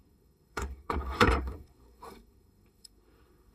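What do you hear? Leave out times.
Metal clicks and clunks from handling a keyed drill chuck and the lathe tailstock while a drill bit is changed.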